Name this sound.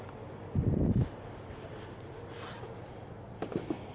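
handling noise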